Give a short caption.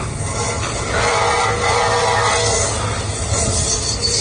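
Garden-hose spray nozzle hissing as it jets water onto a metal motorcycle part, rinsing off chemical paint stripper.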